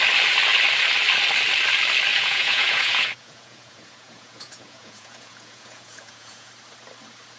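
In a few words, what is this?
frying food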